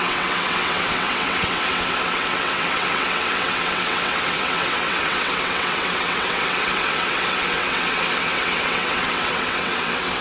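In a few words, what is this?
car engine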